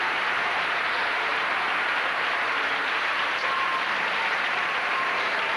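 Steady applause.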